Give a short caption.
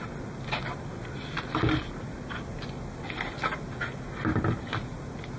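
Hands handling a plastic model hull and its bundle of wires: small scattered clicks and rustles.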